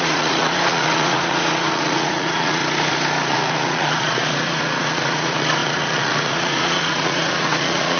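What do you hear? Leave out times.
Small engine of an off-road vehicle running steadily as it is ridden along a grassy track.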